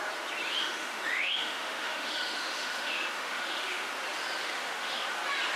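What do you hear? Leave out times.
Wild birds chirping and singing: many short high chirps.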